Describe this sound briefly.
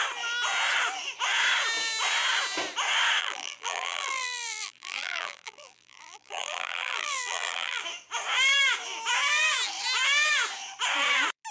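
Babies crying. First a newborn cries in rapid, almost unbroken wails.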